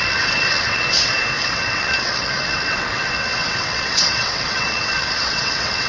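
Steady noise of a train at a street crossing: a low rumble and hiss with a thin, steady high-pitched whine, and a single sharp tick about three and a half seconds in.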